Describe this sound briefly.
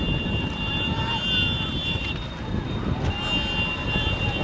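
Several motorcycle engines running alongside, with shouting voices over them. A high steady tone comes and goes several times.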